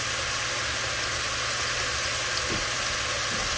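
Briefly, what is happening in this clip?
Diced chicken in a skillet and chopped onions and celery in a pot sizzling steadily in melted butter, with a faint tick now and then.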